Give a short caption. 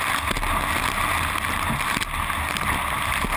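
Water rushing and splashing against the bow of a Carbonology Atom surf ski as it is paddled through small chop, with a low wind rumble.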